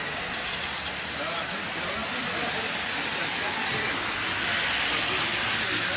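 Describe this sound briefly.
Steady hiss of heavy wet snow falling on a wet street, growing gradually louder, with faint voices in the background.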